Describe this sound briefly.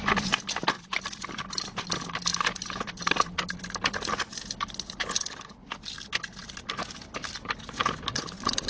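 A brush scrubbing a demolition hammer's metal housing in a basin of kerosene, with rapid clinking and scraping of metal parts and pliers.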